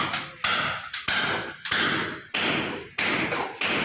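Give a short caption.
Mason's trowel working wet cement mortar.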